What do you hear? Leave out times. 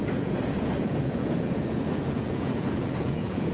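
Mixed freight train of tank cars, boxcars and hoppers rolling past steadily, its wheels clicking over rail joints.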